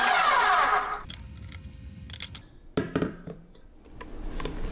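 KitchenAid stand mixer running, its flat beater whipping cream cheese frosting. The motor whine drops in pitch and cuts off about a second in. A few clicks and a knock follow as the mixer is handled and the steel bowl comes off.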